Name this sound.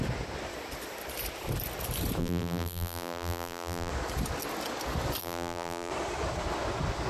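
wind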